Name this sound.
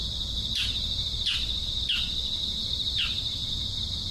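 insects and birds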